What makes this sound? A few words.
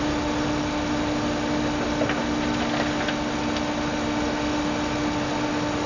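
farm machinery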